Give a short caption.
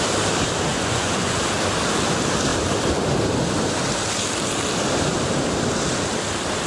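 Sea surf breaking and washing over rocks along the shoreline: a loud, steady rush of churning water.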